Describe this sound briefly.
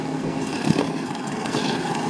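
Bobcat compact track loader's diesel engine running steadily as the machine drives, with a few sharp knocks along the way.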